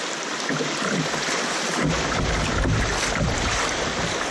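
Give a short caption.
Shallow river rapids rushing and splashing around a kayak's bow, with irregular sharper splashes.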